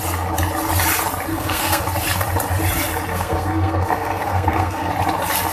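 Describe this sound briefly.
Granulated sugar pouring in a stream onto grated carrots in a steel cooking pot: a steady grainy hiss with many small ticks.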